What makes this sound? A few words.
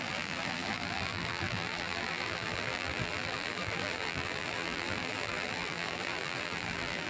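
waterfall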